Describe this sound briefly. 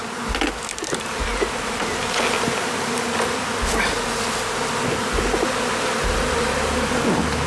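Many honeybees buzzing around an opened hive that is being smoked and taken apart, with scattered sharp clicks and knocks throughout.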